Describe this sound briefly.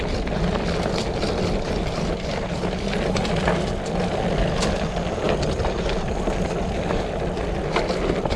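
Bicycle ridden down a dirt trail.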